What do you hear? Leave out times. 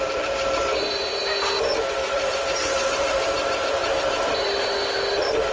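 Stepper-motor-driven automated pillar drill running as it drills a graphite block.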